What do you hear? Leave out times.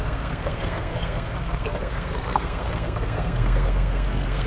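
Water washing along the hull of a moving narrowboat over the steady low hum of its engine.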